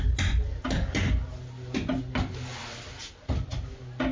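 Several irregular knocks and clatters, the loudest two in the first second and a half, over a low steady hum.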